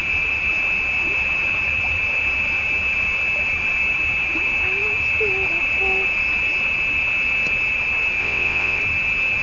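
Steady high-pitched chorus of night insects in a tropical forest, with a few faint short low calls about halfway through.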